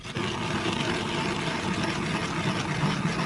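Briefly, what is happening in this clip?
Ice auger boring a hole through river ice.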